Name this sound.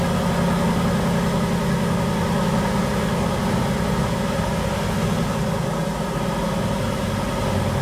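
car engine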